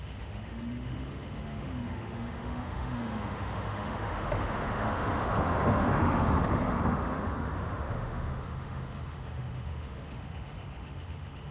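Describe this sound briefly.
A car passing by.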